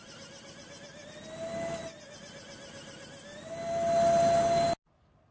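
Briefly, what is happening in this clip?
Small air die grinder in a lathe tool post whining steadily as its small grinding wheel grinds down a washer turning in the lathe.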